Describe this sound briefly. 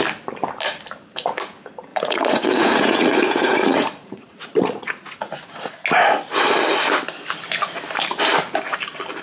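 Close-miked eating sounds.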